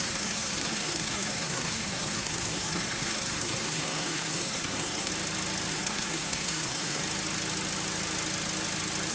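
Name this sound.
car engine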